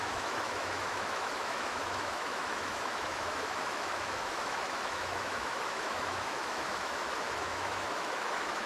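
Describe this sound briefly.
Shallow stream running over a stony bed: a steady rush of flowing water.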